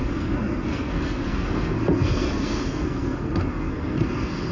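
Steady low background rumble, with a few short faint knocks, the clearest about two seconds in.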